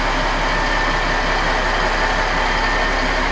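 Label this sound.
truck engine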